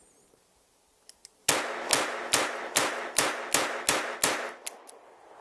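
Taurus 942 revolver in .22 Magnum fired eight times in rapid double action, about two and a half shots a second, starting a little under one and a half seconds in.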